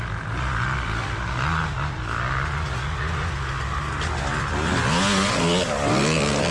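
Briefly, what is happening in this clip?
Dirt bike engines racing past, revving up and down, rising and falling in pitch several times.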